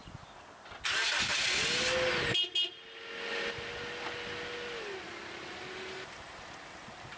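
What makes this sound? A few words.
car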